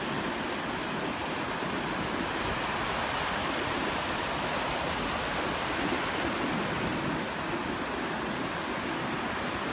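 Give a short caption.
Ocean surf breaking and washing in over the shallows: a steady rush of whitewater with no single crash standing out.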